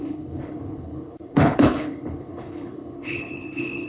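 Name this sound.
egg cracking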